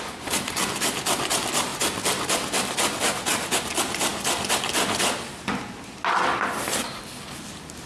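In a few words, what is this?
grater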